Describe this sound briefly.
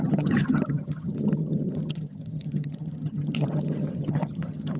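Water heard from a camera held underwater: a muffled rushing and sloshing, with many small clicks and crackles.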